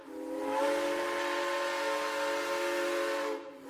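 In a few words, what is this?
steam locomotive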